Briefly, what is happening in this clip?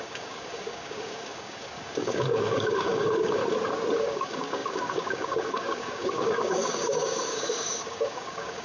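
Scuba diver breathing through a regulator underwater in slow, even cycles.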